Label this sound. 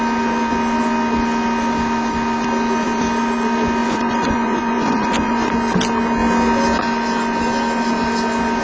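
electrical hum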